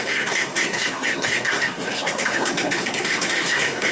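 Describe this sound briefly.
A block of mozzarella cheese being grated on a flat handheld metal grater.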